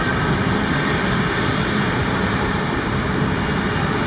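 Pratt & Whitney PW1000G-family geared turbofan engines of taxiing airliners running: a steady roar with a thin, steady high whine through it.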